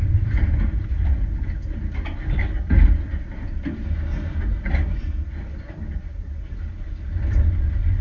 Chania 731 00, Crete, metallic fence
metallic fence in a vineyard. contact microphones
7 May 2019, 14:30